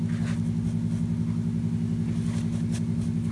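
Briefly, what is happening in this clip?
A steady low hum of several tones runs throughout.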